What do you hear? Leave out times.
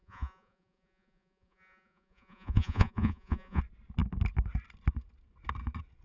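Ice axe picks and crampons striking and scraping on waterfall ice, heard close up on a helmet camera.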